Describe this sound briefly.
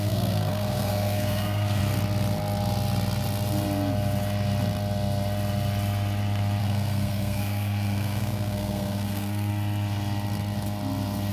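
Backpack petrol brush cutter's engine running steadily at working speed while its blade cuts grass.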